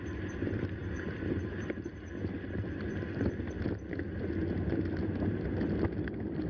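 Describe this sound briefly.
Mountain bike rolling down a dirt road: steady tyre and wind noise on the camera microphone.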